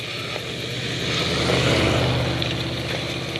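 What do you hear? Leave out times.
Mountain-bike tyres rolling over a gravel dirt road: a steady crunching hiss.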